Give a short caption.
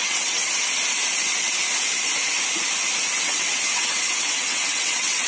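Large sawmill band saw running, its blade cutting timber fed along the table. The noise is loud and steady, with no pauses.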